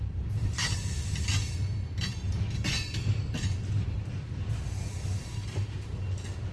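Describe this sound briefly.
Loaded ethanol tank cars of a freight train rolling past: a steady rumble of steel wheels on rail.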